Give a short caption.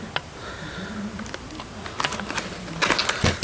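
A plastic clamshell VHS case being opened and the cassette handled and lifted out.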